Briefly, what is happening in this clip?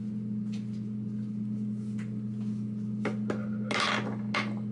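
Small plastic makeup items (lip balm tube, mascara, compact) clicking and clattering as they are handled and set down on a desk.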